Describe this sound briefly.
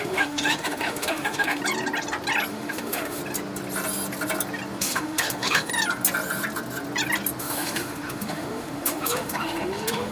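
Scattered metal clinks and knocks as the wire ball-return rails of a pool table are handled and fitted onto its frame. Throughout, short rising, gliding squeaks or warbles recur.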